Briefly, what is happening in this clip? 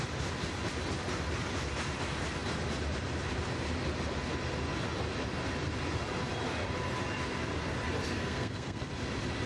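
A freight train's steel-wheeled covered hopper cars rolling past, with a steady rumble and clatter of wheels on the rails and a faint steady ringing tone over it.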